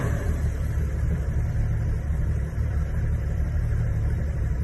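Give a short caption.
Vehicle engine rumbling steadily and low.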